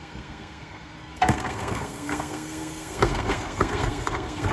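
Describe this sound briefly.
Freightliner Econic McNeilus rear-loader garbage truck at work.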